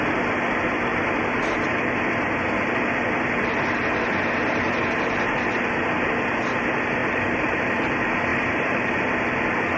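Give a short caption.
Steady, even hiss with a faint constant hum under it, unchanging throughout.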